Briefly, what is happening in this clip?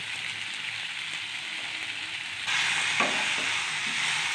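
Cauliflower and potato pieces sizzling in oil in a frying pan while being stirred with a spatula, with a few short knocks and scrapes of the spatula against the pan.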